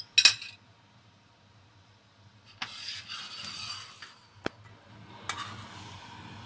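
Sharp clinks of a metal utensil against dishes and a frying pan under half a second in, then a scraping stretch and a couple of single knocks as the pan is handled on the stovetop.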